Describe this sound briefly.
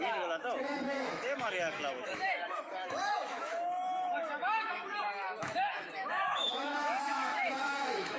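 Many voices of players and spectators shouting and talking over each other during a volleyball rally.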